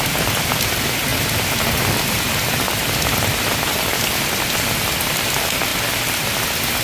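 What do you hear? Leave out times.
Heavy rain shower pouring down on a paved path, hedges and grass: a dense, steady hiss of rain.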